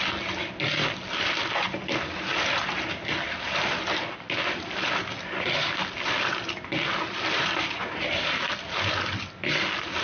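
Bare hands kneading a wet köfte mixture of mashed boiled cauliflower, breadcrumbs, flour and egg in a plastic bowl: soft squelching and rustling in uneven pulses.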